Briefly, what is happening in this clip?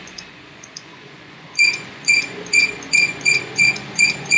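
Handheld barcode scanner beeping on each successful read: one short high beep.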